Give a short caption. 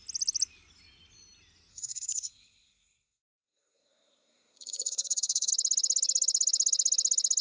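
Chipping sparrow singing.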